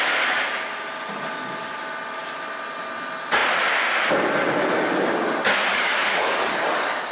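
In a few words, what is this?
factory machinery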